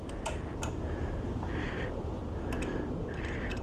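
A few light clicks and several short scrapes of an Allen key worked in a screw head, as a GPS mount bracket screw is tightened down.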